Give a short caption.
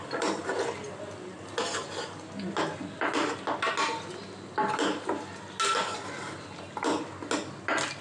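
Steel ladle stirring and scraping calf trotters in thick masala in an aluminium pot.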